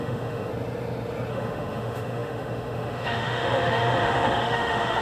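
Steady faint background noise with a low hum. About three seconds in, a video starts playing through a phone's speaker and adds a louder, even hiss with no voices.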